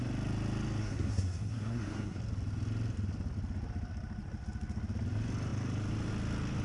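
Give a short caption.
Off-road vehicle's engine running and revving up and down, its pitch rising and falling.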